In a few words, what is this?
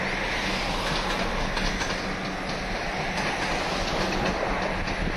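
train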